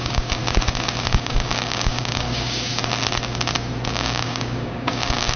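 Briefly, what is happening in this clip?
Robotic arc welding torch running a bead along a steel plate seam: a dense, irregular crackling and sputtering of the arc over a steady low hum.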